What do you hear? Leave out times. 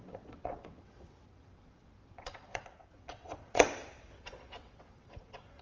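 Light, irregular metal clicks and taps from handling a hinged bronze mast-partner collar: the collar is closed, and a clevis pin and wire retaining clip are fitted through its hinge.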